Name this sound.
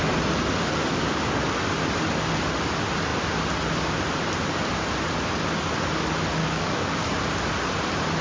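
rain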